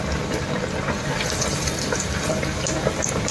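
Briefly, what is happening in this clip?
Batter-coated onion bread pakoras deep-frying in hot oil in a kadhai.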